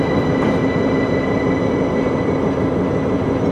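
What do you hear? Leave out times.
A Stadler FLIRT diesel multiple unit approaching and running slowly past at close range.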